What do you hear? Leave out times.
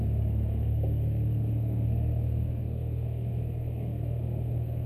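A car's engine and tyre noise heard from inside the cabin while driving: a low, continuous drone whose pitch steps up and down a few times as the engine speed changes.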